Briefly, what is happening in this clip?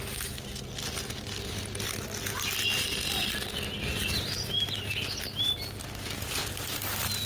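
Small birds chirping and warbling.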